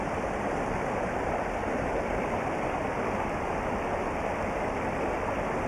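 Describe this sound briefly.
Steady rushing of a clear mountain stream running over rocks.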